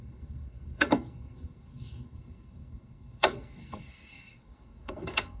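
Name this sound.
turntable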